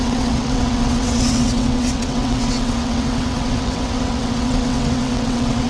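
An EK-Vardar F4-120ER 120 mm PC cooling fan spinning at full speed, 2200 rpm, heard up close: a steady rush of air with a steady low hum running through it.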